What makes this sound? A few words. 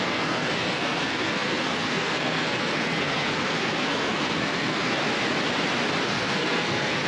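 water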